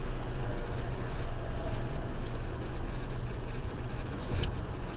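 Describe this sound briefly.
Steady road and engine noise inside a car cruising at about 70 mph on a wet motorway, with a low hum under the tyre rush.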